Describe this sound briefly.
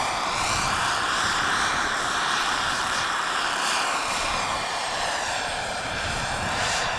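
Radio-controlled scale Bell 47G-3B-1 model helicopter in flight.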